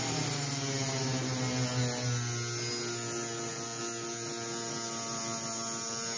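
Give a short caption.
Corded angle grinder cutting through a stone countertop shelf.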